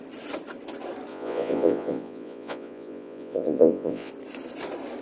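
Small screws and washers clicking and tapping as they are set into a ceiling fan blade's mounting holes, over a low hoot that comes again every second or two.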